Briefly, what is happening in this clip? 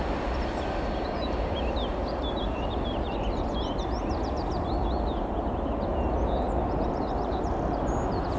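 Jet engine noise of a Boeing 777-300ER on final approach: a steady rumble from its two GE90 turbofans, growing louder as the airliner comes closer.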